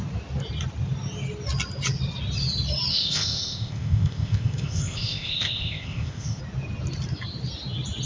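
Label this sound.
birds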